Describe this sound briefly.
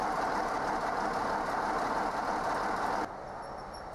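A British Rail Class 45 'Peak' diesel locomotive, D123, running past with its engine sound.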